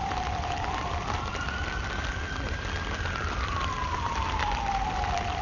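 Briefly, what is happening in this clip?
Rain pattering steadily on an umbrella.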